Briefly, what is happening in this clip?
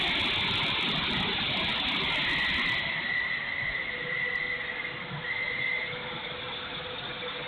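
The 70 mm electric ducted fan of an E-flite F-16 model jet whining in flight, heard from a camera on the airframe.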